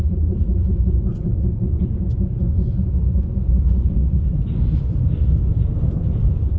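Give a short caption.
A deep, steady, low rumble with a faint hum above it. It is the resonating noise around the tide-containment wall, which people have been told is a natural occurrence that will stop.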